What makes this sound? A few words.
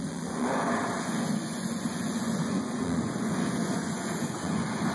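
machinery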